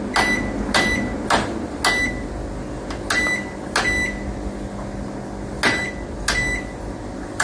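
Front-loading washing machine's control panel beeping as the program selector dial is turned step by step through the wash programs: nine short beeps at uneven intervals.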